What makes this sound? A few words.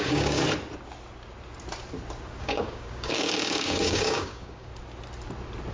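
power tool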